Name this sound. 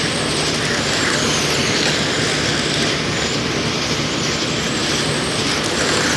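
RC car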